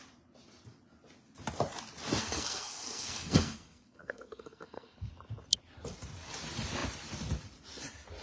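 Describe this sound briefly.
Rustling and knocking of plastic-wrapped bags and cardboard boxes being handled and opened, in irregular bursts, with a sharp click late on.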